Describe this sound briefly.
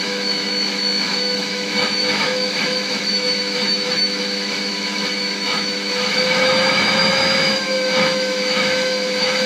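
Vacuum cleaner running steadily with a constant whine, its hose nozzle being passed over a Shiba Inu's coat.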